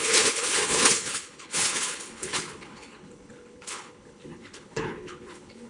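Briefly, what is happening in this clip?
Aluminium foil crinkling loudly in several bursts as it is peeled off and crumpled away from a pot. Before it come a few separate knocks and clicks of the pot being handled.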